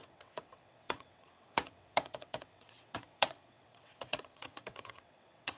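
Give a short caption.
Typing on a slim white low-profile computer keyboard: quick, irregular key clicks in bursts with short pauses.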